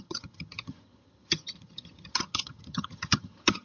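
Typing on a computer keyboard: a run of uneven keystroke clicks, with a short pause about a second in.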